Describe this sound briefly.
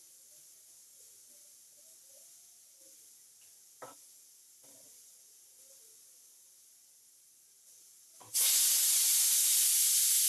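Prestige pressure cooker on a gas stove giving a whistle.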